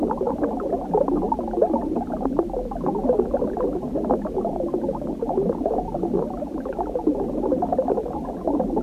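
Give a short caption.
Steady underwater bubbling and gurgling: a dense, muffled stream of small bubble pops with no high sound in it.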